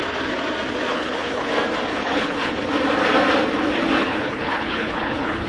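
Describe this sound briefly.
Jet noise from an American Airlines McDonnell Douglas MD-80's two tail-mounted Pratt & Whitney JT8D turbofans at climb power as it climbs out after takeoff.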